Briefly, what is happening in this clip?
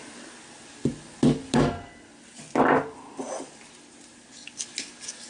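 Gloved hands handling a metal camera lens: light clicks and rustles.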